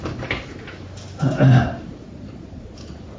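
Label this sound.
phone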